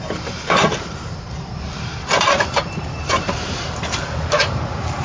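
Hand work on an old Briggs & Stratton small engine: a handful of short clicks and scrapes of metal parts being handled, the loudest a quick cluster about halfway through, over a low steady background rumble.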